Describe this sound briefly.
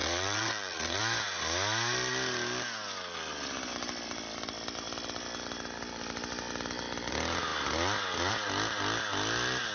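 49.9 cc single-cylinder two-stroke engine of an Oshima 2P handheld earth auger running under load as the 20 cm bit drills into soil.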